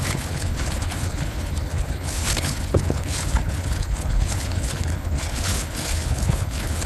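Footsteps crunching through dry leaves, twigs and bracken litter on a forest floor, with a low steady rumble on the microphone. A short sharp click stands out a little after two and a half seconds in.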